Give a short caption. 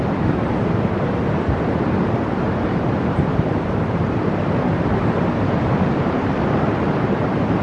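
Steady rushing noise of wind and distant ocean surf, even throughout with no distinct events.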